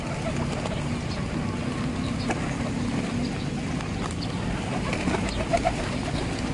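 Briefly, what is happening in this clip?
Flock of feral pigeons cooing while feeding.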